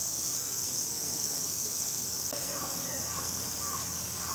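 Steady, high-pitched drone of a summer cicada chorus, with faint voices in the background in the second half.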